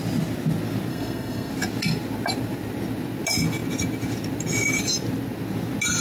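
Metal fork clinking and scraping on a ceramic plate while cutting a bite of soft layered dessert: a few light clinks about two seconds in, then short scrapes near the middle and again near the end.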